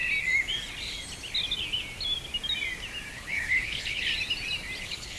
Saint-Laurent-le-Minier, France - Birds on the morning
Birds awakening, early on the morning, pure poetic moment.
Montdardier, France, 12 May, ~05:00